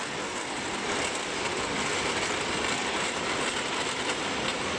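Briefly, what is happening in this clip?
Steel-ball hot rolling mill running, a continuous dense clatter of metal as a red-hot steel bar is rolled into balls.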